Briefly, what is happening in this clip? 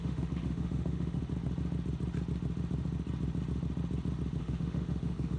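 Hyosung GT250R's 250 cc V-twin idling through a newly fitted aftermarket slip-on exhaust.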